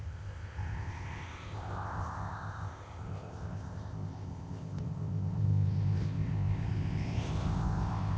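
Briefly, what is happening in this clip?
Road traffic going by: several vehicles pass one after another, their tyre noise swelling and fading.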